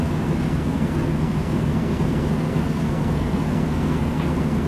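Steady low droning hum with a hiss over it, constant and unbroken, like a machine running in the background.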